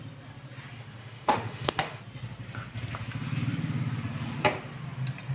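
A wooden spoon knocking a few times against the side of a mixing bowl while spice powder is worked into prawns, over a low steady hum.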